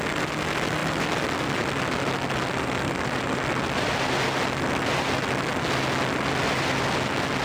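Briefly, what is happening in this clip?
Airflow rushing over the onboard camera of an Easy Glider Pro electric RC glider in flight, a loud steady rush with a fluttering edge.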